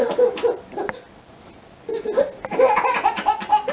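Baby laughing: a short burst of laughter, a pause of about a second, then a longer run of quick laughs.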